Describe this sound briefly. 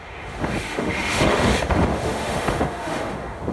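Semi-truck air horns blowing in several separate blasts over the steady noise of highway traffic, with wind on the microphone.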